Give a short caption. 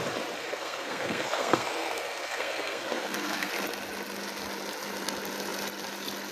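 Chopped tomatoes frying in oil in a pot, sizzling steadily as ground onion paste is poured in and stirred with a spatula.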